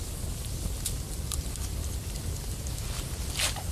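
Wood campfire crackling: a few sparse sharp pops, the loudest about three and a half seconds in, over a steady low rumble.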